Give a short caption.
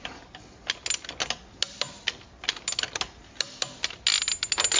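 Ratchet head of a click-type torque wrench clicking in quick runs with short pauses between them, as exhaust bolts are tightened.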